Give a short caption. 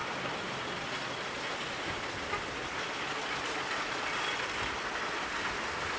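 Aveling & Porter steam roller running along a road towards the listener.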